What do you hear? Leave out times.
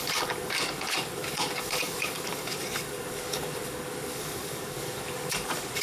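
Small sharp clicks and scrapes of a metal, old microphone-style cable plug being fitted and screwed into a front-panel jack of a vacuum-tube sweep generator.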